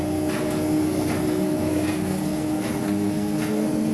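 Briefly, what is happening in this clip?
Rotary single-knife sheet cutter and sheet stacker of a corrugated cardboard single facer line, running.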